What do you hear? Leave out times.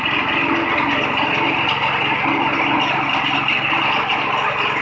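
Engine-driven roller-feed grass chopper running steadily, its blades cutting elephant grass with a dense chopping rush.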